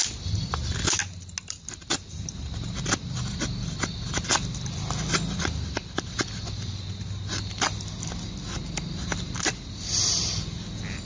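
Mora Black bushcraft knife carving a hardwood stick: irregular short scrapes and sharp clicks as the blade bites into and shaves the wood, with a longer scrape about ten seconds in.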